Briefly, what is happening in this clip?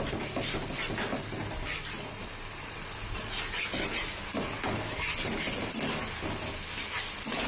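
Onion-tomato spice masala sizzling in a non-stick frying pan as a spatula stirs and scrapes it round, with a steady hiss and irregular scrapes and taps. This is the masala being fried down before water is added.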